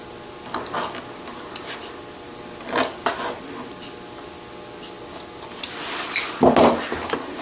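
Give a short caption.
A small knife blade cutting and scraping leather, with scattered sharp clicks and knocks as the heavy leather sheath is handled on the cutting mat.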